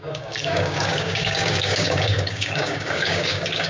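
Kitchen tap running, its stream splashing over a mango held under it and into a stainless-steel sink as the mango is washed; the water starts a moment in and runs steadily.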